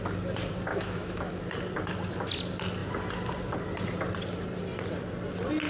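Table tennis rally: the ball clicks sharply and irregularly off the bats and the table, over a steady low hum in the hall.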